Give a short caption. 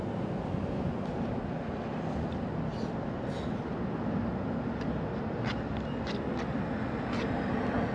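Street traffic noise.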